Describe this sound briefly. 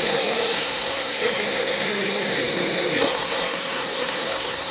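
Cordless 18 V brushless impact wrenches, a Bosch GDX 18V-1800 and a Dongcheng DCPB02-18 in low and high mode, hammering together as they drive 8 cm screws into a wooden log.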